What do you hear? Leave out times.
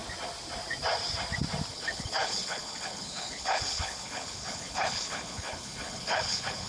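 Gn15 model train running on its track loops.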